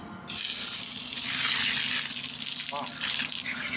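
Rinse water from a dump-station standpipe gushing into a flexible RV sewer hose to flush it out. It starts suddenly just over half a second in as a loud, steady hiss and eases a little near the end.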